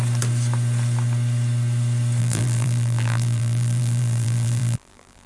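Loud steady electrical hum, low and even, with a few light metallic clinks as a wire-mesh strainer knocks against an aluminium pot. The hum cuts off suddenly about four and a half seconds in.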